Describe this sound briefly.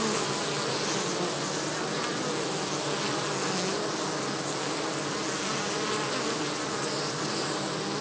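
Many honey bees buzzing at a busy hive entrance: a steady, dense hum of many overlapping wingbeat tones.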